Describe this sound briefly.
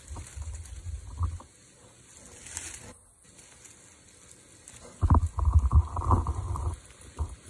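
Dry leaf litter rustling and crackling as kittens move through it, with low rumbling bumps on the microphone, in two main bursts.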